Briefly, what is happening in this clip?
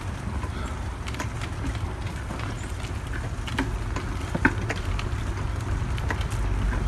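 Low, steady rumble of a three-wheeled bicycle rolling along a paved path, wind on the microphone and tyre noise, with scattered light clicks and rattles.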